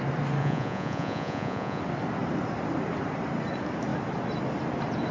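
Steady low background rumble of distant traffic.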